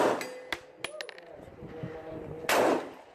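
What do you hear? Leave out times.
Pistol shots ringing out under a covered range roof.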